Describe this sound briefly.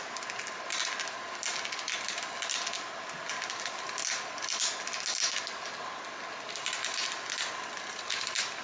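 Budgies nibbling at a piece of sourdough toast with their beaks: quiet, crisp crunching and clicking in irregular little runs.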